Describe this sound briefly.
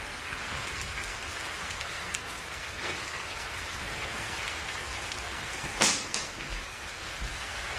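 Steady rain falling throughout.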